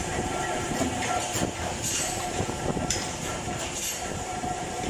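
Hydraulic deep-drawing press running in a metal workshop: a steady mechanical hum with a few held tones, a short hiss about once a second, and light metal clatter.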